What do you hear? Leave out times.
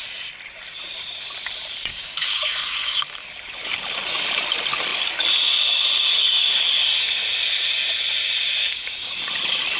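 Scuba diver breathing through a regulator underwater.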